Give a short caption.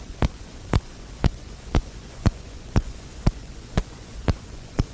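Steady ticking.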